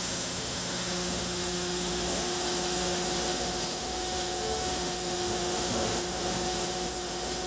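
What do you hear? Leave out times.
Cup crimping machine running: a steady mechanical whir and rubbing from its spiral rollers and chain drive, over a low motor hum.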